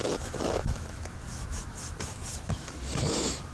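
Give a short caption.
Bare feet scuffing and crunching in beach-volleyball sand, in scattered steps.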